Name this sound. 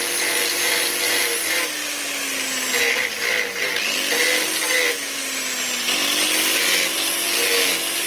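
angle grinder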